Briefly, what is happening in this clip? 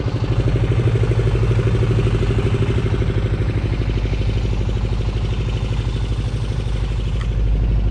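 A boat's engine running steadily with a fast, even throb, heard from on board.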